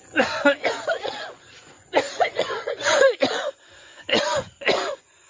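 A man coughing in three fits, each a string of several coughs with a strained, voiced edge.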